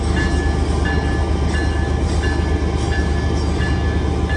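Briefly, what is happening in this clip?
Union Pacific diesel locomotives running close by: a steady, deep engine rumble.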